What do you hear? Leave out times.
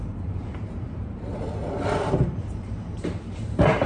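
Close mouth noises of a person chewing a mouthful of ripe banana.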